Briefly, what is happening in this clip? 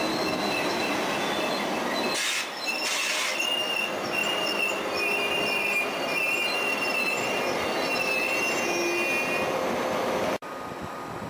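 Deutsche Bahn ICE high-speed train rolling slowly along the platform, its running gear rumbling steadily.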